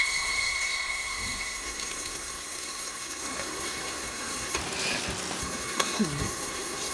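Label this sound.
ringing tone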